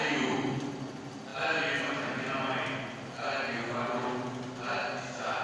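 A man's voice speaking into a microphone, carried over a PA in a reverberant hall, in phrases of about a second each.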